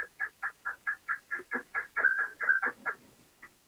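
A bird calling: a faint, rapid series of short chirps, about four or five a second, that stops about three seconds in.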